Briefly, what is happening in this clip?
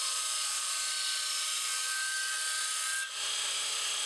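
Burr King X400 belt grinder, 1 hp, running its abrasive belt against the edge of a steel mulching lawn mower blade: a steady loud grinding hiss with a high whine, heard as several spliced passes.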